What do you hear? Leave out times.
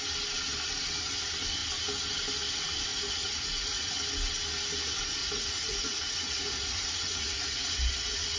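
Running water, a steady even hiss.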